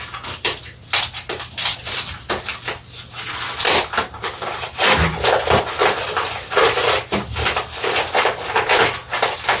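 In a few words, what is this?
plastic packaging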